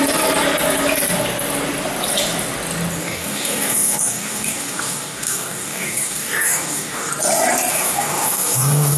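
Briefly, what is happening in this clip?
Aquarium water trickling, with irregular drips and small splashes.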